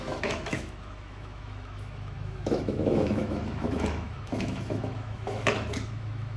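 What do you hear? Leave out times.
Small toy cars knocking and scraping against a wooden board as they are pushed by hand, in a handful of separate clacks and rubs, over a steady low hum.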